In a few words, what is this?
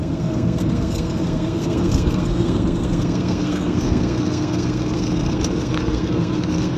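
car interior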